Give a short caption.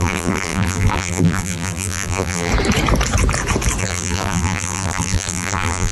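A ginger cat licking and sucking milk from a feeding bottle's rubber nipple: faint, rapid, irregular clicks of tongue and mouth.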